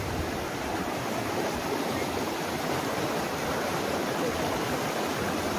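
Shallow forest river rushing over rocks: a steady, even rush of running water.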